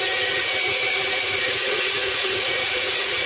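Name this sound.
band saw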